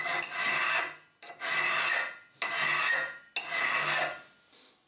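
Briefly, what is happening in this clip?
Hand file cutting steel. It starts with separate rasping strokes.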